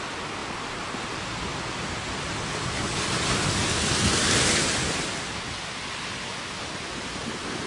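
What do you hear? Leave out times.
Ocean surf washing onto a sandy beach.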